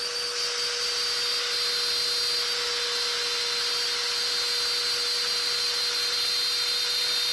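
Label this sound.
CNC router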